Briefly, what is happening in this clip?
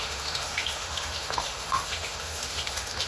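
Batter-coated spiral potato deep-frying in hot oil, just put into the pan.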